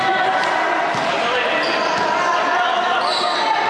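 A basketball bouncing on a court amid indistinct voices from players and onlookers.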